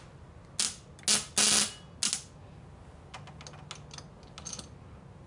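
Ignition buzz coil buzzing in four short bursts, firing sparks across an inline spark tester's gap on a 105-year-old Maytag upright engine: the ignition is making spark. Faint clicks of the test clips follow.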